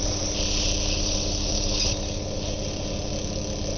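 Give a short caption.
Pen-style rotary tool running, its buffing wheel rubbing against the metal film rails of a camera body, a steady motor whine with rubbing hiss.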